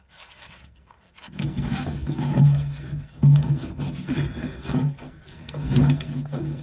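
Rubbing and scratching of neoprene insulation being handled and wrapped around a boat fridge's cold refrigerant hose, starting about a second in, with a low hum underneath that comes and goes.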